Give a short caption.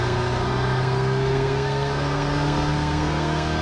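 Ford Escort engine running on a rolling-road dyno during a power run: for the first part the revs waver up and down unevenly.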